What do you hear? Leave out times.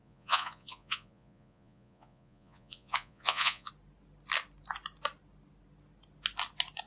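Clear plastic packaging bag crinkling as it is handled and a small foam squishy toy is pulled out of it.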